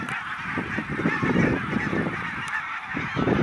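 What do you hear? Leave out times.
A large flock of greylag geese honking and calling, a dense unbroken chorus of many overlapping calls, with a low rumble coming and going beneath it.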